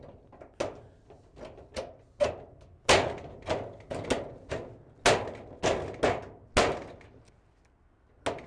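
Mallet tapping a steel channel onto the edge of a corrugated steel shed wall sheet: an uneven series of sharp knocks, each with a short ring, snapping the channel over the lugs so it locks in place. There is a short break in the knocking about three-quarters of the way through.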